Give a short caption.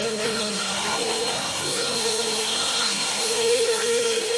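Bissell Helix upright vacuum cleaner running steadily on carpet, with a steady motor whine.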